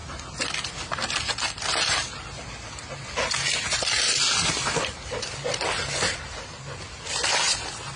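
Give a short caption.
A dog tearing the fibrous husk off a coconut with its teeth: irregular bursts of ripping and crunching of dry coir fibre, several in a row.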